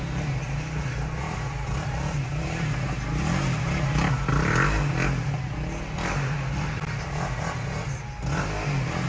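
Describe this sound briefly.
Yamaha Raptor 700R quad's single-cylinder four-stroke engine revving up and down as it is drifted on the road, heard from inside a following car.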